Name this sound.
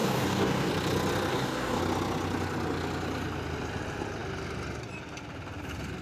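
tractor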